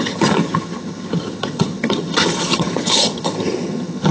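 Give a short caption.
Hands handling a plastic Blu-ray case: a scattered series of sharp clicks and taps, with some light rustling between them.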